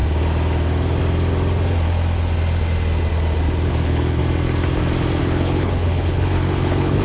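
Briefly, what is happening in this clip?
The 650 cc parallel-twin engine of a 1967 Triumph Bonneville T120 runs steadily under way, heard from the rider's helmet camera. The engine note rises and falls several times.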